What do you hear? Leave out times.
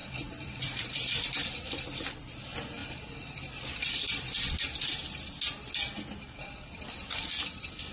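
Hands digging, scooping and squeezing dry, dusty sand in a small pot: gritty crunching and rustling, with irregular clusters of sharp crackles as the grains grind and scrape against the pot.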